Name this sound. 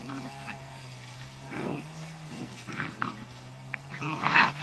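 dog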